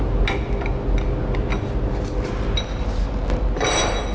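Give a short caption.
Metal-on-metal clicks and clinks from a spanner working on a camshaft in an aluminium cylinder head.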